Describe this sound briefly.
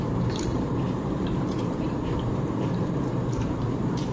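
Small wet chewing and mouth sounds of people eating a rice-and-curry meal by hand, scattered clicks and smacks over a steady low hum.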